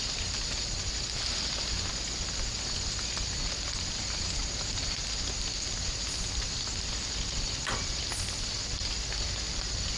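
Light rain pattering on woodland leaves: a steady hiss with scattered small ticks, and one sharper click about eight seconds in.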